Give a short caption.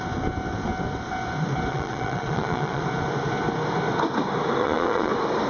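Izuhakone Railway Sundu Line electric commuter train running along the track, wheels clacking over the rail joints.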